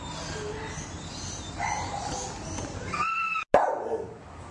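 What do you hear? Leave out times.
Dogs barking, yipping and whining in repeated bouts, with pitched cries that rise and fall.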